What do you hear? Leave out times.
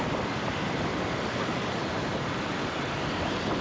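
Steady rush of wind over the microphone from a moving vehicle, mixed with road and engine noise.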